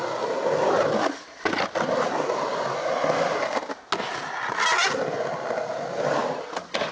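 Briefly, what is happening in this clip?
Skateboard riding a concrete bowl: the urethane wheels rolling on the concrete with a steady rumble and the metal trucks grinding along the coping, broken by several sharp clacks of the board hitting the lip and landing.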